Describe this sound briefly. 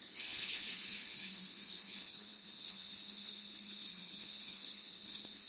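Bench grinder wheel grinding steel clutch coil springs.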